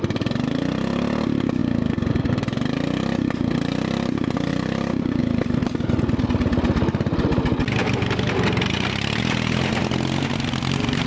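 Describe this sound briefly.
Briggs & Stratton 12 hp single-cylinder lawn tractor engine running through an open exhaust manifold, a sound the owner calls wimpy. It revs up and back down several times.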